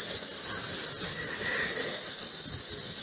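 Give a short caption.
Passenger coaches of an arriving train rolling slowly along a platform while braking, with a loud, steady high-pitched squeal from the wheels and brakes over a low rumble.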